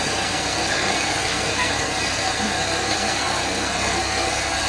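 Steady low mechanical hum, like an engine running, with faint voices in the background.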